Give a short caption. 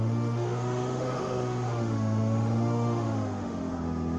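Homemade 250cc ATV's engine running as it is driven, revving up and falling back several times.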